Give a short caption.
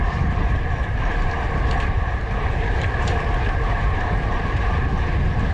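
Wind buffeting the microphone on a moving vehicle, a heavy low rumble over a steady droning hum.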